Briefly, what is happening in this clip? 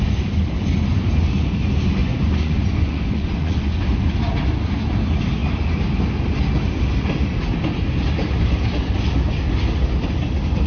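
Mixed freight train of boxcars, centerbeam flatcars and covered hoppers rolling past: a steady, loud rumble of steel wheels on the rails.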